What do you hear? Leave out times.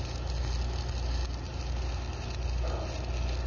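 Stick-welding arc from a 1/8-inch Lincoln Excalibur 7018 electrode at 126 amps, a steady crackling sizzle as the bead is run on the angle clip.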